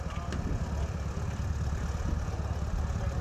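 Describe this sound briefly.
Land Rover engine idling steadily with a low rumble while the road train stands still.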